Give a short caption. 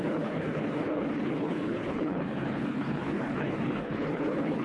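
Steady, loud roar of a fast motor torpedo boat's engines with rushing water, from an old film soundtrack.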